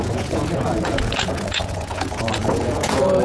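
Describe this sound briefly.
Backgammon play.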